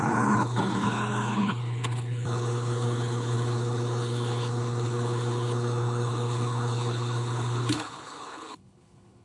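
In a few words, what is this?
lathe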